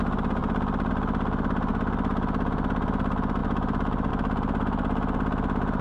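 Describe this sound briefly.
Single-cylinder diesel engine of a công nông farm cart running steadily under heavy load as it hauls a full load of firewood up a dirt slope.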